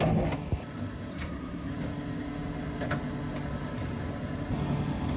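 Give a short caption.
Electric-motor-driven horizontal paddle mixer running with a steady hum while a metal hand scraper knocks and scrapes irregularly against its steel trough and paddles, pushing in detergent powder.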